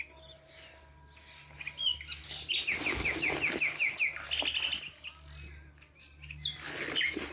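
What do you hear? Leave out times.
Nightingale singing.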